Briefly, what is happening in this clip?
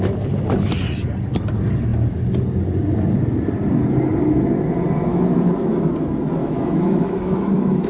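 Electric go-kart driven at speed around a track, its motor whine rising and falling with speed over a steady rush of wind on the microphone.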